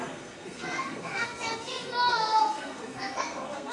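Several high-pitched voices shouting and calling out over an open field, with one long, loud call a little past halfway.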